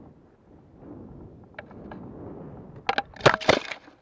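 Model rocket's onboard camera capsule landing in a desert shrub under its parachute: a faint rustle, then about three seconds in a quick cluster of sharp cracks and snaps as it crashes into the twigs.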